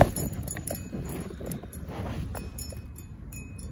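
Close handling noise while a caught trout is dealt with on the grass: rustling, light metallic clinks of the unhooking tool, and one sharp knock about a quarter of a second in.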